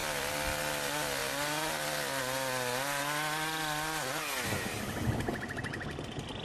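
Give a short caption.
Two-stroke chainsaw running at high revs, its engine pitch wavering up and down as it works.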